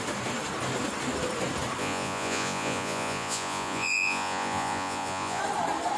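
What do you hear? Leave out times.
Heidelberg offset printing press running, a steady dense mechanical clatter.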